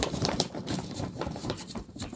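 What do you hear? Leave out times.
Plastic treat bag crinkling and rustling in quick, irregular crackles as a rawhide chew bone is pulled out of it.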